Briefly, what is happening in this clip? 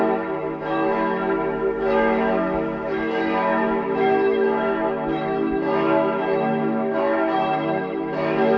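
Full peal of church bells: several swinging bells ringing together, their strokes overlapping in a steady repeating pattern while the tones sustain between strikes. The bells are rung to call people to Sunday service.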